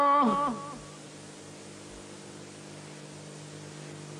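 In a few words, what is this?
recording hum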